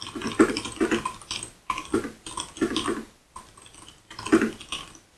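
Typing on a computer keyboard: irregular runs of quick key clicks with short pauses, thinning out near the end.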